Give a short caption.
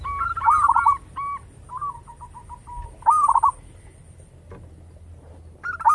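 Zebra dove (perkutut) singing.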